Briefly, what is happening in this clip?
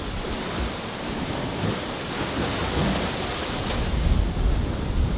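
Ocean surf crashing and washing against a rocky shore, with wind on the microphone. A steady rushing wash throughout.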